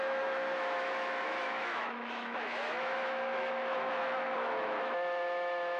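CB radio on channel 28, AM, with several carriers on the frequency at once: static hiss with steady overlapping whistle tones, one briefly swooping in pitch about two and a half seconds in, and the set of tones changing near the end.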